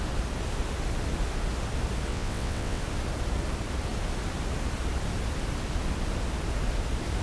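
Steady hiss of a microphone's background noise with a low hum underneath, unchanging throughout.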